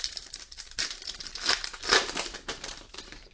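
Foil trading-card pack wrapper crinkling and tearing as the pack is torn open by hand, with a couple of louder crinkles about one and a half seconds in.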